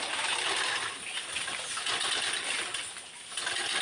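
Water splashing as a plastic jerrycan is filled at a stone well, in three irregular bursts of splashing and knocking.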